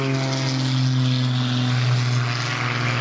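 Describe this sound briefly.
Extra 330 aerobatic plane's piston engine and propeller making a low pass.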